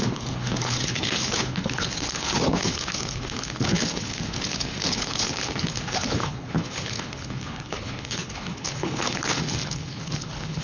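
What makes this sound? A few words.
plastic bag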